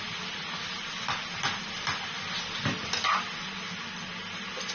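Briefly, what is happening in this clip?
Spatula stirring vegetables in a frying pan, with scattered knocks and scrapes against the pan over a steady low hum.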